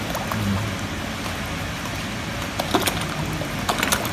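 Koi churning the water at a pond's surface as they crowd together: a steady splashing and lapping, with a few sharper small splashes about three and four seconds in.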